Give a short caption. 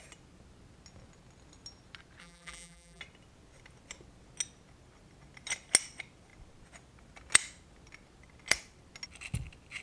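Small metal parts of an all-metal model engine kit clicking and clinking as they are handled and as a hex key turns the tiny screws of the connecting-rod caps.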